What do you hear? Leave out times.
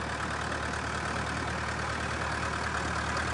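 Mercedes-Benz MB Trac 65/70 tractor's four-cylinder diesel engine running steadily under the work of its snow blower, growing steadily louder as it comes closer.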